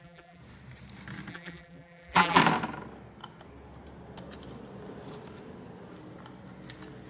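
Small clicks and handling noises from hand tools working on a netbook's plastic case and circuit board, with one louder clatter about two seconds in.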